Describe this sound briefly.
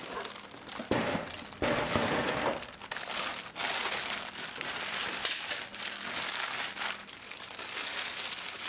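A cardboard box opened with a box cutter.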